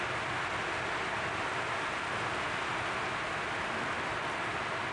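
Heavy rain pouring down in a downpour, a steady even hiss.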